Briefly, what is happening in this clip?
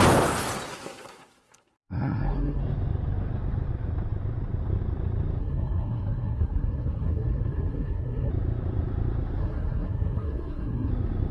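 Benelli TRK 502 motorcycle being ridden: a steady run of engine and road noise.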